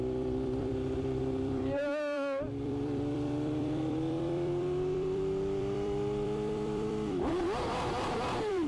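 Straight-piped BMW S1000RR inline-four engine running under steady throttle while riding, its pitch climbing slowly. Near the end it is revved up and back down.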